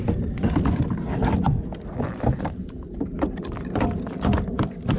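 Plastic door-sill scuff plate trim of a Porsche Panamera being levered off with a metal pry tool: irregular sharp clicks and knocks of plastic and metal, the loudest about one and a half seconds in and again near the end.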